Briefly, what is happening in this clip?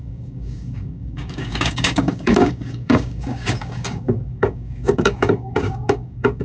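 Plastic fan heater being handled and moved about on a workbench: scattered clicks and knocks of its plastic casing.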